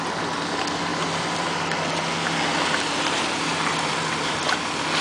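Wind buffeting the microphone, a steady rushing noise, with a faint low hum that comes and goes.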